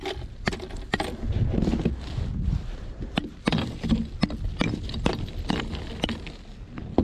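A run of sharp knocks and clinks of hard objects at an uneven pace, one to three a second, over a low rumble.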